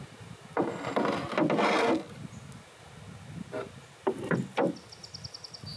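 Wooden paddle scraping and knocking against the wooden canoe's hull as it is laid down, with a creaking scrape about half a second in and a few sharp knocks near the middle. A brief run of fast ticks follows from a spinning reel as the rod is readied.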